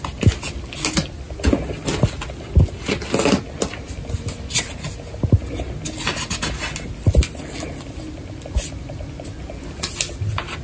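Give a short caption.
Pages of a thick collaged scrapbook journal being turned by hand: quiet paper rustling with many short, scattered crackles as stiff, glued-on pages flip over.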